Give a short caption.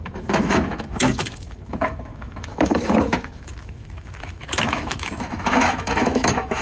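Pelican 1600 hard plastic case being unlatched and opened, and a coil of rubber water hoses inside being handled and pulled out: irregular clicks and knocks.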